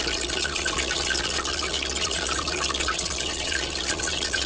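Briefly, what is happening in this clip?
Aquarium water pouring in from the tank's return outlet, splashing and trickling steadily, with a steady low hum underneath.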